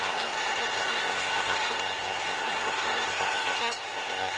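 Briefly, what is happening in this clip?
A couple of clicks.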